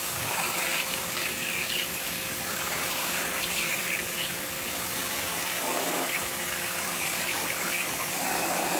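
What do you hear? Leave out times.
Pressure washer running.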